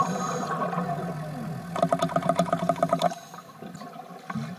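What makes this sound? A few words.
scuba bubbles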